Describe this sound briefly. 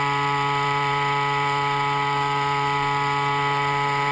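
RC model airplane's engine and propeller heard from onboard, running steadily at high throttle.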